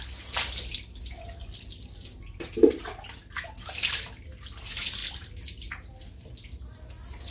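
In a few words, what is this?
bath water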